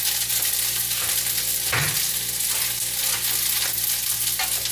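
Sliced papaya and sardines simmering in a frying pan, a steady sizzling crackle under a low hum, with one sharp knock about one and a half seconds in.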